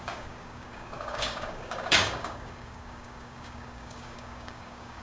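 Touring motorcycle pushed by hand out of a garage with its engine off: clicks and a light rattle, then one sharp knock about two seconds in.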